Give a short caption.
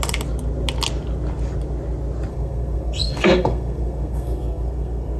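Stainless steel canning funnel clinking against glass canning jars as jam is ladled in and the funnel is moved from jar to jar. There are a few separate light clinks.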